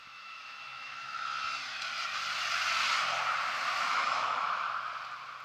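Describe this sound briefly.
A motorcycle and a car drive past on the road.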